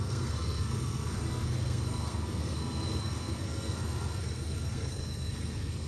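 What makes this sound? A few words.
diesel locomotive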